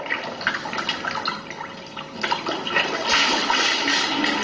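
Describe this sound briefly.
Water splashing and sloshing irregularly in a metal drum as a person moves in it and reaches into the water, loud throughout. It is heard from a film soundtrack playing over a screening room's speakers.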